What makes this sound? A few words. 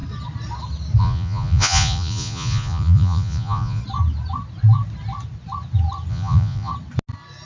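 waterhen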